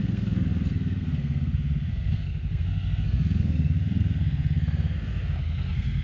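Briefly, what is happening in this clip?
Motorcycle engine ridden slowly at low revs on a rough dirt trail.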